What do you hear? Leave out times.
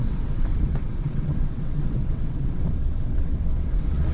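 Car driving on wet streets, heard from inside the cabin: a steady low rumble of engine and road noise with tyre hiss on the wet road, swelling a couple of times.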